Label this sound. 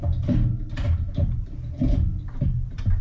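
outboard power head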